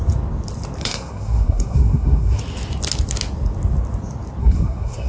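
Plastic layers of a mirror-blocks cube being turned by hand: a few sharp clicks as the layers snap into place, spaced irregularly, over a low rumble of handling noise.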